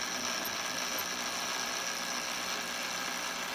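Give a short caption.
Gamewell fire alarm box's spring-driven clockwork set running by hand.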